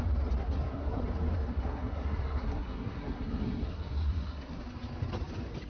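Tram running: low rumble with a steady hum, dying down over the last couple of seconds.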